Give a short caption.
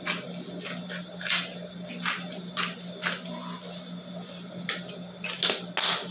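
Black pepper being shaken or ground from a small handheld container over a tray of chopped vegetables.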